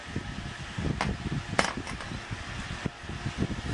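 Hands handling cardboard boxes on a wooden tabletop: rustling and scraping, with two sharp knocks about a second in and just before the two-second mark.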